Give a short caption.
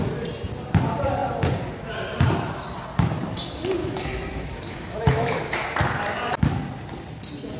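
Basketballs bouncing and being dribbled on a concrete court during a pickup game: many short thuds throughout, with players shouting to each other, in a large open hall.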